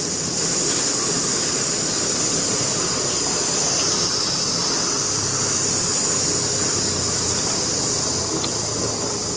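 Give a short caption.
A high, steady insect chorus that shifts a little in pitch now and then.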